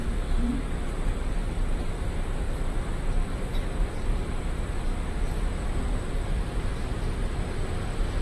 Taoyuan HSR Station, Zhongli District, Taoyuan City - at the station platform
At the station platform, MRT train passing by
Binaural recordings, Sony PCM D100+ Soundman OKM II
28 February 2018, 22:56